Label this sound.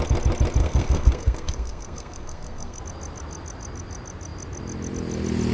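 motorcycle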